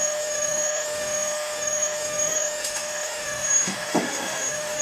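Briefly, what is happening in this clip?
Dyson bagless canister vacuum cleaner running steadily, its motor giving a constant whine, with a few light knocks over it.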